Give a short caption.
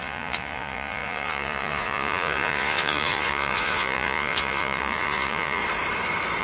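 Packed snow and ice being crunched and broken out of the ends of PVC furnace vent pipes by hand, with scattered sharp cracks and crackles.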